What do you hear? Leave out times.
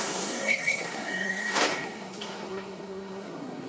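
Stockholm Metro C6 train at a station: a steady low whine with clicks and knocks.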